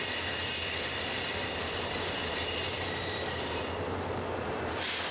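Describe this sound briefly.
Passenger train rolling slowly around a curve, its steel wheels squealing against the rail in steady high tones over a rumble that grows louder as the cars come past.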